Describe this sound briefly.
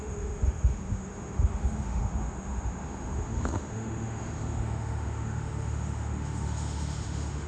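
Evening outdoor ambience: a steady, high insect drone with scattered short bird chirps.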